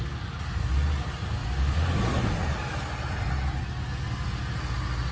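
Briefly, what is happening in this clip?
Badlands Apex 12,000 lb electric winch pulling a 2001 Nissan Xterra forward out of a muddy rut, its motor whine wavering up and down in pitch under load, over the truck's engine running.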